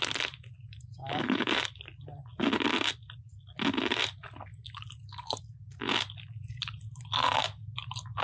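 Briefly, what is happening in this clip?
Baby macaques biting and chewing crisp slices of raw green-skinned vegetable.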